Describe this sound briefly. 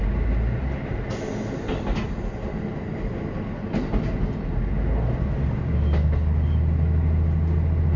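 KiHa 54 diesel railcar running, heard from on board.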